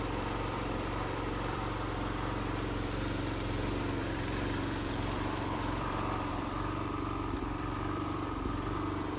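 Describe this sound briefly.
Small engine running steadily.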